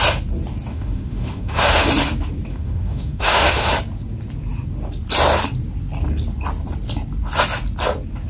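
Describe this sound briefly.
Close-miked slurping of black-bean sauce instant noodles (jjajang ramyeon): about seven loud, wet slurps spread through the stretch, with softer chewing and mouth clicks between them.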